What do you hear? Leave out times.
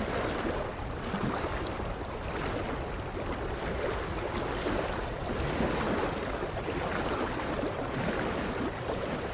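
Shallow forest stream running over rocks and boulders: a faint, steady rush of water with gentle swells.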